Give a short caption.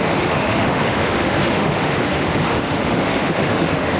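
Container flat wagons of a broad-gauge freight steel train rolling past: a steady rumble of steel wheels on the rails with irregular clacks.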